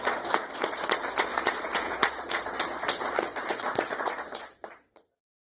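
Audience applauding with dense, irregular clapping that fades and cuts off to silence about five seconds in.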